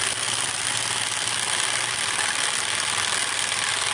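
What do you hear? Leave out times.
Pneumatic drill on an air hose running steadily at speed, driving a screw into a thick wooden board, with a strong airy hiss over its whir.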